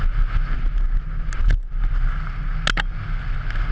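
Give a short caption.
Downhill mountain bike ridden fast over a rocky dirt trail: steady wind buffeting the microphone, mixed with tyre rumble and the bike rattling over stones.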